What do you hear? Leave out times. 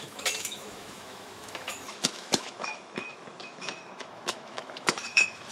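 Quick running footsteps on hard pavement.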